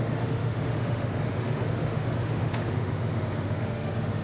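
A car ferry's engines running, a steady low drone.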